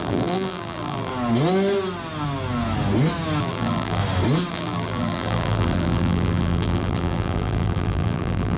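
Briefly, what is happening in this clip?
Yamaha YZ125's 125 cc single-cylinder two-stroke engine idling.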